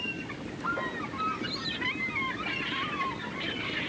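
Outdoor harbour ambience: wind rumbling on the microphone, with faint short chirps and whistles scattered over it.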